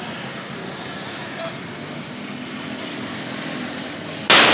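A compressed-air line's chuck pressed onto a bicycle's rear-tyre valve, letting out a loud hiss of air for about a second near the end as the tyre is inflated. Steady traffic noise runs underneath, with a small click about one and a half seconds in.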